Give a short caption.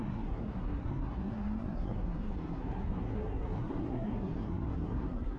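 Wind rushing on the microphone of a moving bicycle, mixed with steady traffic noise from the highway beside the path.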